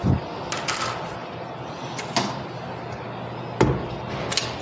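Knocks and clunks of a KitchenAid Artisan tilt-head stand mixer being handled, a few sharp clicks and a low thump, with the loudest clunk near the end as the mixer head is lowered onto the bowl.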